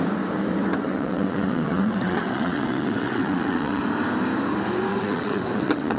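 Several BriSCA F1 stock car V8 engines running at racing revs, their pitch wandering up and down as the cars go round. One note rises and falls again about five seconds in as a car passes.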